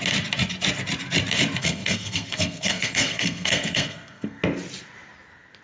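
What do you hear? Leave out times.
Radish being grated on a flat stainless-steel hand grater.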